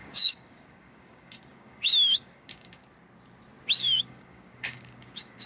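A person whistling to pigeons in flight: three loud, high whistles a little under two seconds apart, the first a short flick and the other two longer notes that swoop up and back down.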